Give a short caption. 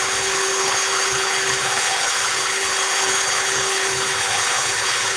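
Stepcraft M1000 CNC router running a job: a steady spindle whine with the stepper motors chirping in short runs as the axes move.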